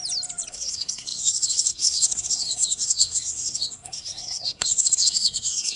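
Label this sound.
sunbird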